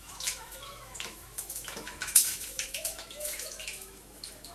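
Hot oil sizzling and crackling in a steel kadai on a gas stove, with clinks of a metal slotted spoon against the pan; the sharpest clink comes about two and a half seconds in.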